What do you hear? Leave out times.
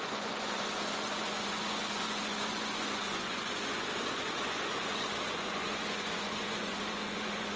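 John Deere farm tractor engine running steadily while pulling a rotary hay rake through cut hay, with one steady hum.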